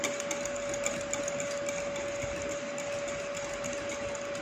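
Wire whisk beating cream and condensed milk in a glass bowl: a steady run of quick soft clicks and swishes as the wires scrape and tap the glass, over a steady thin hum.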